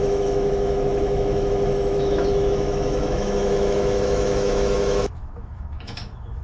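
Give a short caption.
An engine running with a steady, even drone.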